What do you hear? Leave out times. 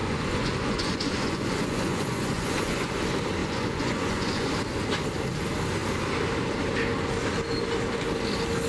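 A freight train of covered grain hopper wagons rolls past on a curve: a steady rumble and clatter of steel wheels on rail. A held wheel squeal from the curve comes and goes over it.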